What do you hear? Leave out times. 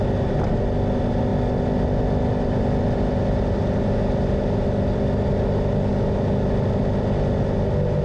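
Motorcycle engine running under way, its pitch drifting slowly up and down with throttle and road speed, over a low rumble of wind and road.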